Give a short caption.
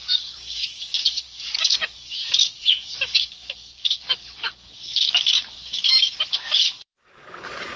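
Monkey chattering: rapid, high-pitched squeaky calls in bursts with short pauses.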